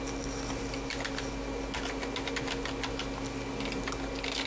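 Computer keyboard keys clicking as an IP address is typed: scattered single keystrokes at an uneven pace, with a short quicker cluster near the end, over a steady low hum.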